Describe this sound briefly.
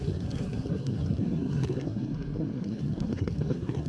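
Mountain bike ridden along a dirt track: wind buffeting the handlebar-mounted microphone over the rumble of the tyres on dirt, with a few knocks.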